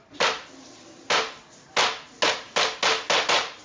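Hammer striking parts of a flat-pack computer table: about nine sharp blows, each with a short ring, coming faster toward the end.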